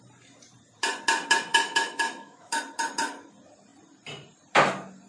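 A metal ladle clinking against the rim of a stainless steel cooking pot: a quick run of about six ringing taps, then three more, followed by a single louder knock and a couple of fainter ones.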